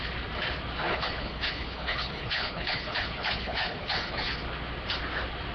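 Light, sharp clicks and taps at an uneven pace, about two or three a second, over a quiet room background.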